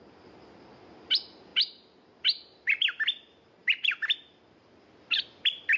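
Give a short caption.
Caged decoy bulbul singing.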